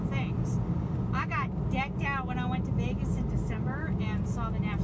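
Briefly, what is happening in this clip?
Steady engine and road drone inside a moving semi-truck's cab, with a woman's voice carrying on over it.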